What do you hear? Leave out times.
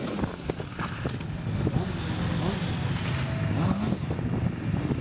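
Sport motorcycle engine revving, its pitch rising and falling again and again under throttle during stunt riding such as wheelies.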